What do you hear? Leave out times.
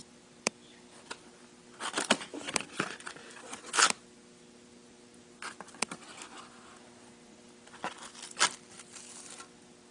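A small cardboard box being opened by hand: card tearing and flaps scraping and rustling in irregular bursts, with a few sharp clicks and knocks.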